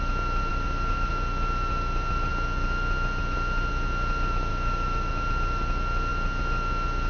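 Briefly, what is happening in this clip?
Extra 300L's six-cylinder Lycoming engine and propeller running steadily at low taxi power, an even drone with a constant high-pitched whine over it.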